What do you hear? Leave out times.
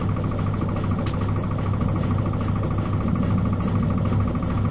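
Miele Supertronic W5000 front-loading washing machine with its drum spinning at a steady speed: a constant motor hum with a steady high whine, running without pauses or reversals.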